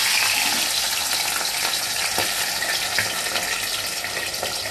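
A piece of marinated rohu fish sizzling and crackling in hot oil in a kadai, just after it was lowered in; the sizzle eases slightly as it goes on.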